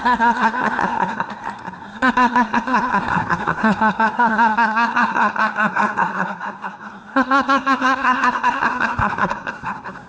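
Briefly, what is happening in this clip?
Ghostly cackling laughter in the manner of a kuntilanak: a rapid 'hihihi' that comes in five bouts, each starting loud and trailing off.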